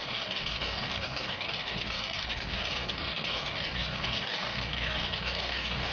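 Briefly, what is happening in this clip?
Ferguson TEF20 tractor's four-cylinder diesel engine running steadily while the tractor is driven slowly. Over the engine runs a steady high-pitched rattling whir, which the owner puts down to the radiator fan and loose ball bearings in the cooling water pump.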